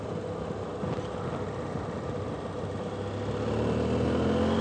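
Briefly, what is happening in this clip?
Motorcycle engine running at low road speed.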